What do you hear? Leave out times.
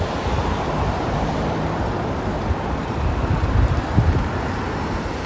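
Road traffic on a wide city road.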